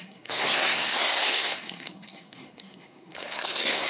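Clear plastic packaging crinkling as it is handled, in two bursts: one starting about half a second in and lasting over a second, and another starting near the end.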